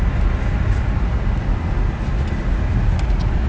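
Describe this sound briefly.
Cadillac Escalade driving over rough desert dirt, heard from inside the cabin: a steady low rumble of engine and tyre and road noise.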